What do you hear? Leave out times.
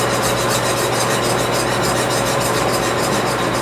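Steady rasping and rubbing of a metal spoon working gelatin out of a glass bowl over a steel pot.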